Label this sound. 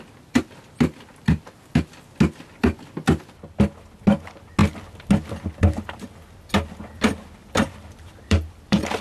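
pick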